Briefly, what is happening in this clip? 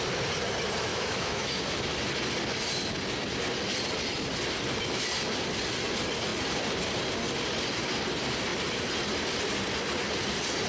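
Freight train of tank cars rolling past close by: a loud, steady rumble and rattle of steel wheels on the rails, with a few sharper clicks.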